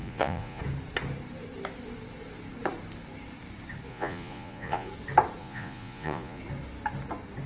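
Chopped onion sizzling in butter in a non-stick frying pan while a wooden spatula stirs it, with irregular clicks and scrapes of the spatula against the pan.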